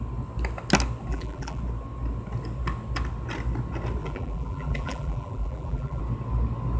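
Scattered light clicks and taps of small objects being handled, with one sharper click about a second in, over a faint steady hum.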